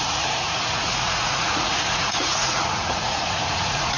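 Guar beans and peas sizzling steadily as they fry in oil in a pressure cooker while a metal spoon stirs them. The spoon knocks against the pot twice, about two seconds in and near the end.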